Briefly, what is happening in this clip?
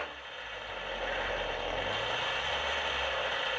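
Dirt-track race car's engine idling while stopped, heard from inside the cockpit as a steady noise, with a few brief dips in level.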